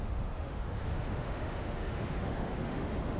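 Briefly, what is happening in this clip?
Sea surf breaking on the beach under strong wind, with heavy wind buffeting the microphone.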